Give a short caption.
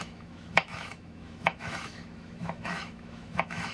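Knife cutting vegetables on a cutting board: irregular sharp chops mixed with slicing strokes. A steady low hum runs underneath.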